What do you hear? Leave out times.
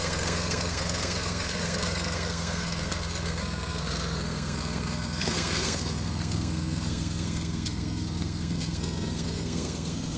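Compact tractor's Lombardini diesel engine running steadily under load while driving a rear-mounted rotary brush cutter through tall grass.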